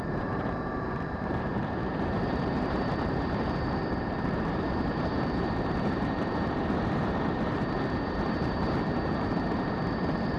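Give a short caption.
Twin electric motors and propellers of an Eachine Airloader RC plane at low cruise throttle, heard from its onboard camera: a steady whine over a heavy rush of air.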